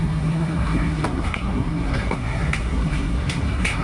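Gas wok burner running with a steady roar, while a metal spatula strikes and scrapes a steel wok in a run of about seven sharp clinks from about a second in.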